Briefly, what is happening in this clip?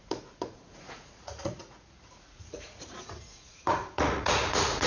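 Hand tools working wood while a dovetail joint is cut: scattered knocks and clatters.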